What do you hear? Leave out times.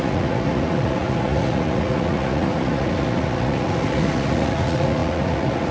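Steady hum of a CO2 laser engraving machine's fans and pumps while its cutting head stands still, made of several constant low tones. A few sharp clicks come through it.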